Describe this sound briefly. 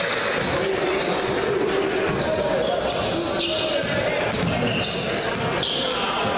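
Basketball dribbled on a hardwood gym floor during a game, over the steady noise of the crowd and voices in the hall.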